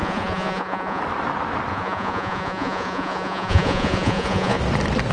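City street noise: a steady haze of road traffic. It changes abruptly about a second in and again near four seconds in, where it grows louder with more low rumble.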